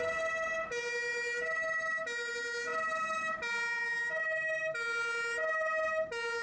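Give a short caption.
German fire engine's two-tone siren (Martinshorn).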